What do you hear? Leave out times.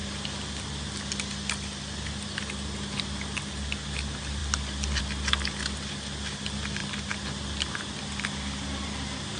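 A cat chewing a small homemade tuna and oat cracker that is crispy outside and chewy inside.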